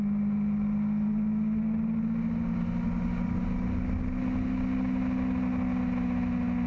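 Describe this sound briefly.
Motorcycle engine running at a steady cruising speed, recorded from on the bike.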